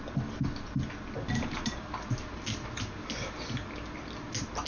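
Wet, squishy chewing of tteokbokki rice cakes mixed with sauce-soaked cereal, with a sharp click right at the start and a few lighter clicks in the first second.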